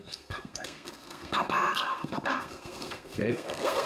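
Backpack straps and plastic buckles being undone by hand: scattered sharp clicks and fabric rustling, with a short, louder burst of noise about halfway through.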